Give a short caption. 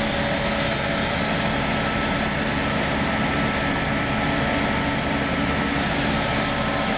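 Circular-saw woodworking machine running steadily, its motors humming while a log is fed past the spinning blade on a chain-driven carriage.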